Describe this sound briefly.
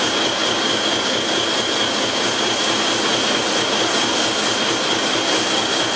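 Fishing vessel under way: a steady drone of engine and rushing water with a faint high whine.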